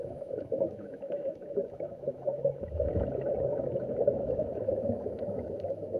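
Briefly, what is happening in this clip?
Muffled underwater noise heard through an action camera's sealed waterproof housing.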